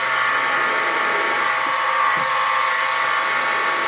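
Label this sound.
milling machine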